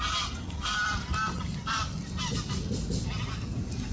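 Greylag geese honking faintly: a run of about half a dozen short calls over the first two and a half seconds, growing sparser after.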